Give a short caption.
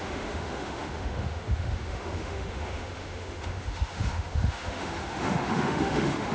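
Sea waves washing against shoreline rocks, with wind buffeting the microphone in gusts.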